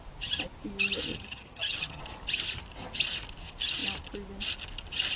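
Fly line being stripped in by hand in short, even pulls to retrieve a bass fly: a soft swish about every two-thirds of a second, eight or so in a row.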